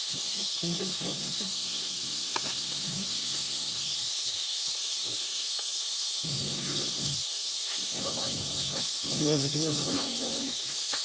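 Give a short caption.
Steady high-pitched insect chorus, an even hiss that runs unbroken.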